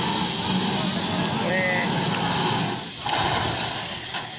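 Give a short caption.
Loud continuous rushing noise as a tanker truck crashes and slides to a stop, with men shouting over it; no single impact stands out.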